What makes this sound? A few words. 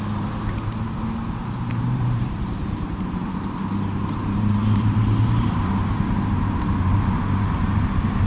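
engine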